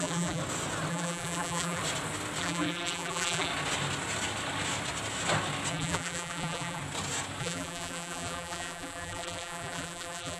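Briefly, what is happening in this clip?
Diesel engines of a Komatsu PC200 hydraulic excavator and dump trucks running steadily while the excavator works, with a few sharp knocks.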